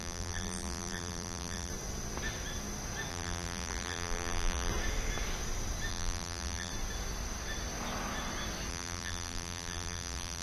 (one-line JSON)
{"title": "南坑口, Baoshan Township - Facing farmland", "date": "2017-09-15 07:18:00", "description": "Facing farmland, Bird call, Traffic sound, Binaural recordings, Sony PCM D100+ Soundman OKM II", "latitude": "24.72", "longitude": "120.96", "altitude": "69", "timezone": "Asia/Taipei"}